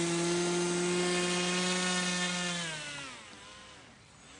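HobbyKing Swamp Dawg RC airboat's 2300kv brushless outrunner motor and 5.5-inch propeller running at high throttle with a loud, steady buzzing whine. About three seconds in, the pitch drops sharply and the sound fades. It then runs on faintly with a wavering pitch.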